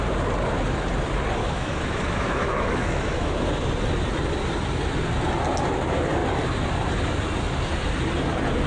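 City street traffic: motor vehicles passing over a steady low engine rumble, the noise swelling several times as vehicles go by.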